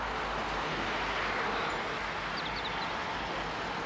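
Double-decker bus driving along a street, with steady engine and road traffic noise.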